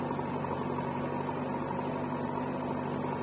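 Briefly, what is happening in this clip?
Diesel engines of a tractor and a JCB 3DX backhoe loader running together in a steady drone, the engine note shifting slightly a couple of times.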